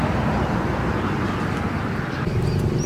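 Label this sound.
outdoor ambience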